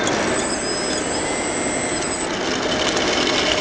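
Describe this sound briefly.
Radio-controlled model bulldozer running, its motors giving a high thin whine that comes and goes several times, over the steady murmur of a crowded exhibition hall.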